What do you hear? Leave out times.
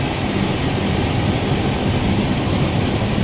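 Homemade potassium nitrate and sugar smoke bombs burning with a steady hiss.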